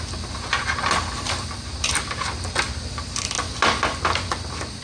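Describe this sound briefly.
Irregular light clicks and rustles of computer cables and a twist tie being handled against a metal computer case, with a few sharper knocks, over a steady low hum.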